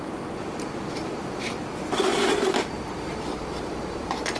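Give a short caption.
Small plastic-and-metal clicks and rattles from the switch block of a dismantled air-conditioner thermostat being worked by hand.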